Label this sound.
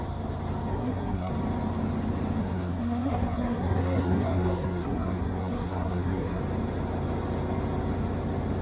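boat engine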